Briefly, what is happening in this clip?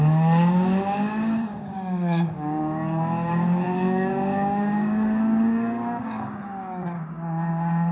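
1999 Honda Civic Si's B16A2 VTEC four-cylinder with an aftermarket cat-back exhaust, driving past at speed. The engine revs up.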